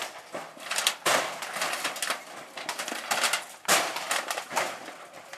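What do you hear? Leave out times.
Dry wooden poles and sticks cracking, snapping and crunching again and again as a shack of sticks and corrugated metal is torn down and trampled.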